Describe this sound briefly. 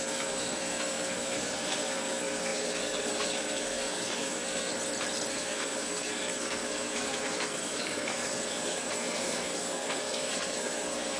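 Steady trickle and bubbling of aquarium water, with a faint constant hum under it, typical of a running tank filter or air pump.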